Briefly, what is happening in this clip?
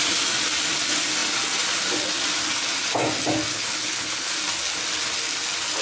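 Fried chicken pieces and peppers sizzling in oil and sauce in a nonstick wok over a gas flame, while a metal spatula knocks and scrapes against the pan as they are stirred.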